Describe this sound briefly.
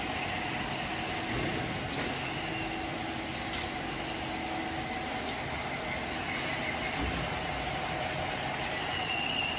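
Double roller coating machine for water-based paint running: a steady mechanical hum and rumble from its rollers and panel conveyor belts, with faint regular ticking.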